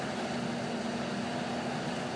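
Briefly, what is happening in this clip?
Heavy diesel machinery running steadily: dump trucks and an excavator working.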